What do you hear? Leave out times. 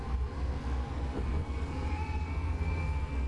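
Diesel railcar running along the line, heard from inside the cab: a steady low engine drone with a whine that climbs slowly in pitch as the train gathers speed. A few sharp clicks stand out over it.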